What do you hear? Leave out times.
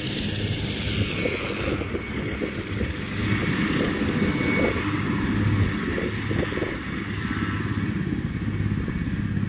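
Two RAF Puma twin-turbine helicopters running together: a steady turbine whine over the fast, continuous chop of their rotors.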